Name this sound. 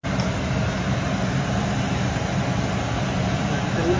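motor hum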